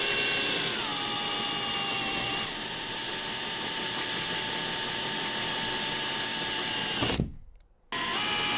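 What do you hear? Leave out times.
Milwaukee M18 cordless drill running at speed, its bit boring a hole through a bedliner-coated truck cap.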